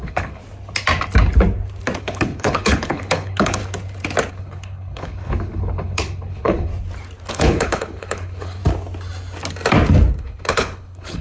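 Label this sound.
farm jack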